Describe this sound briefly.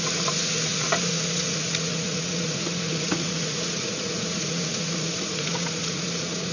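Diced tomato, bacon and onion sizzling in a hot oiled frying pan on medium-high heat, the tomato juice just hitting the oil, while a spatula stirs them with light scrapes and taps against the pan. A steady low hum runs underneath.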